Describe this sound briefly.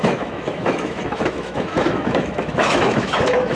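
Wooden passenger coaches of a steam-hauled train rolling past close by, their wheels clicking over the rail joints.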